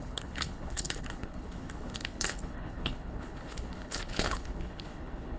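Shiny wrapper of a hockey card pack crinkling and rustling in short irregular spells as it is opened and the cards are slid out.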